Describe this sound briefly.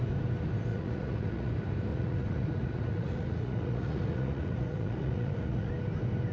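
Jet airliner cabin noise on the descent to landing: a steady rumble of the underwing jet engines and rushing air.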